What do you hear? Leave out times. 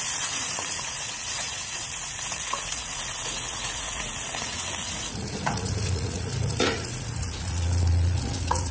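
Whole bata fish shallow-frying in hot oil in a non-stick kadai, sizzling steadily on medium flame.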